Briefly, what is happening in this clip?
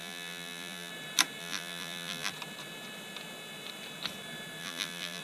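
Small sharp clicks and taps of a screwdriver and metal soldering standoffs being screwed onto a laptop motherboard.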